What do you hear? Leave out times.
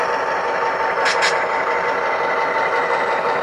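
Diesel engine sound from the DCC sound decoder in an HO scale model locomotive, played through its small onboard speaker and running steadily as the model moves slowly.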